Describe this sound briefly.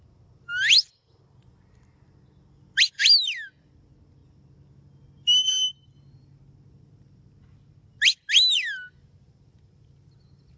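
Herding whistle commands to a working stock dog.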